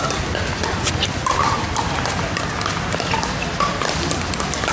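Pickleball paddles hitting the plastic ball: sharp pocks at an irregular pace, several a second, from games on several courts at once.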